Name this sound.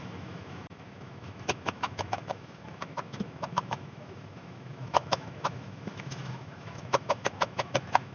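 slime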